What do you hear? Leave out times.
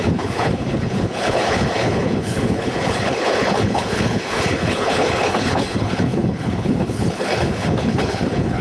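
KiHa 48 diesel railcar running on the line, heard through an open window: steady rolling rail noise with wheels clicking over rail joints.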